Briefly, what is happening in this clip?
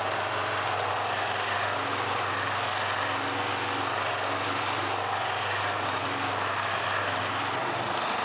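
Bench buffing machine's electric motor running steadily with a low hum, its cloth buffing wheel spinning as a black painted panel is polished from a matte finish to a gloss.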